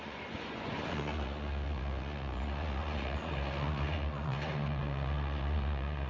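Diesel-hauled passenger train running along the track: a steady rumble of wheels on rails over a constant low drone.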